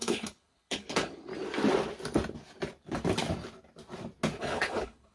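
A cardboard parts box being slit open with a utility knife and its lid lifted off: irregular scraping and rustling of cardboard with a few short knocks.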